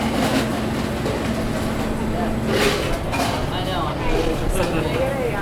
Library, The College of New Jersey, Pennington Road, Ewing Township, NJ, USA - Starbucks
Capturing the chaos of Starbucks by placing the recorder near the ordering station.